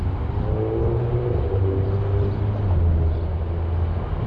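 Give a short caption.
Low, steady engine rumble.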